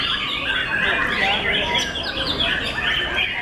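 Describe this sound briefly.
White-rumped shamas singing without a break: a dense, overlapping stream of fast whistles, trills and harsh notes from several caged contest birds at once, the nearest bird among them.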